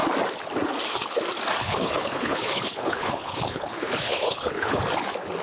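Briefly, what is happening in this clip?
Swift river current rushing loudly, with irregular splashing surges.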